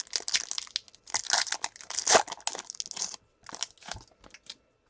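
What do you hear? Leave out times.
A foil trading-card pack being torn open by hand.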